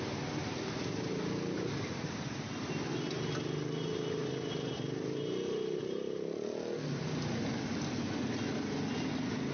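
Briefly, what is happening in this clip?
Busy street traffic, with motorbike and car engines droning past, over the steady sizzle of egg mal pua deep-frying in a large wok of oil.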